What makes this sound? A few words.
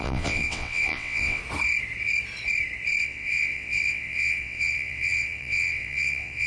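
cricket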